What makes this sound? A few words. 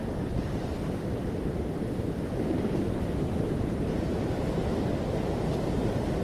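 ocean waves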